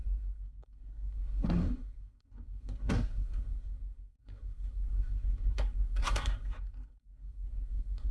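Hinged wooden cupboard doors in a ship's cabin being opened and shut, giving about four sharp knocks and clatters. A steady low hum runs underneath.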